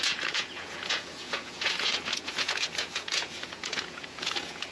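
Wide foil tape crinkling and crackling as it is handled and pressed onto the insulation sleeve of a vent pipe: a quick run of irregular crackles, loudest just after the start, then scattered ones.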